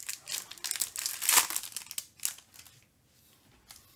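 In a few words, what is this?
card pack wrapper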